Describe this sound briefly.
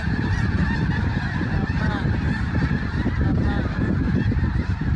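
A large flock of snow geese calling all at once: a dense, continuous din of overlapping honking calls from many birds in flight and lifting off a field. An irregular low rumble runs beneath the calls.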